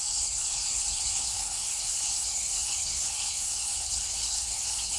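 Philips electric epilator running steadily, its motor-driven tweezer discs plucking hair from a forearm as it is drawn over the skin.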